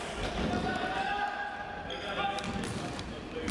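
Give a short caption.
Futsal game on a wooden hall floor: players' shouts and calls, with the ball thudding as it is kicked and bounces, all echoing in a large sports hall.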